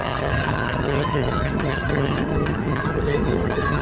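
Indistinct voices of spectators and players calling out and chattering across a youth baseball field, several overlapping, with a few short clicks and knocks mixed in.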